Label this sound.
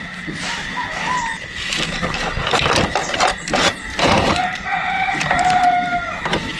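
rooster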